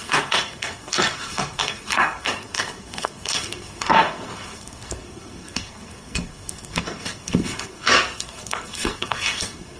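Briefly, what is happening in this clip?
A deck of baralho cigano cards being shuffled by hand: a rapid run of papery flicks and slaps as the cards slide against each other, thinning out later.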